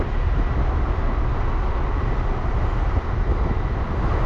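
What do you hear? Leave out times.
Wind noise on the microphone of a moving motor scooter, over the steady running of the scooter and the road and traffic around it.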